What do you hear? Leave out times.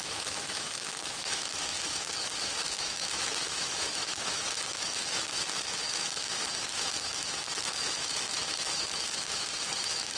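A 36-inch gold wire sparkler burning: a steady hiss with scattered small crackles.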